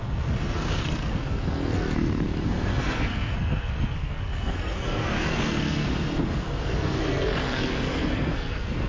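Riding noise from a Vespa scooter on the move: a steady wind rumble on the microphone over the scooter's engine and surrounding traffic, with a few louder swells that rise and fade.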